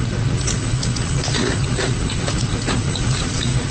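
A person chewing a dry-roasted white bean: a scatter of small, irregular crunches, over a steady low hum.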